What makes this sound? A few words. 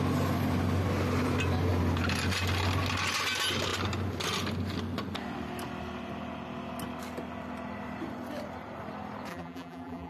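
air tool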